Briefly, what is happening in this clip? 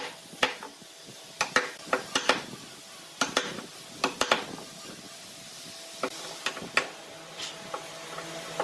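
Wood chisel chopping and paring out shallow recesses for bowtie keys in a wooden slab.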